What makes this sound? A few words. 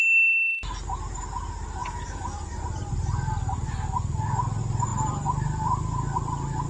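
ding, insects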